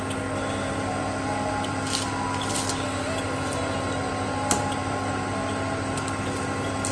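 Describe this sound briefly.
Water heating in a stainless steel pot under a steady hum, with a few light clicks and soft splashes as leafy greens are dropped in.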